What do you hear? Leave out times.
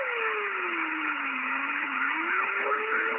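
Yaesu FRG-7000 shortwave receiver hissing with band static while its fine tuning is turned, a single whistle sliding down, up, down and up again in pitch as the knob moves.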